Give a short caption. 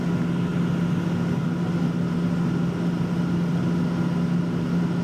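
Cabin noise of a Boeing 737-900 heard from a window seat over the wing while descending: a steady rush of air with the hum of its CFM56-7B turbofans.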